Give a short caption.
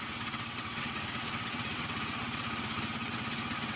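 Sawmill saw running steadily as albasia logs are fed through it lengthwise, a constant loud mechanical drone with the noise of the blade cutting the soft wood.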